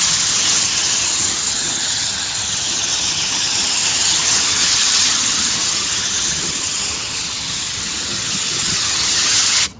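Gravity-feed compressed-air paint spray gun spraying a coat of paint: one continuous loud hiss of air and atomised paint, swelling and dipping slightly as the gun sweeps across the panel, and cutting off suddenly near the end when the trigger is released.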